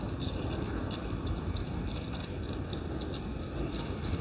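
Small steel parts clinking lightly in the hands: washers and a hex coupling nut rattling on a bolt as a brass rivet nut is threaded onto its end, a scatter of faint metallic ticks over a low background rumble.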